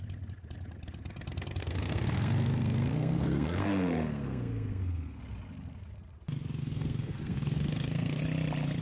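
A motorcycle engine revs up, peaking about four seconds in, then drops off. After an abrupt cut, a dirt bike engine runs steadily.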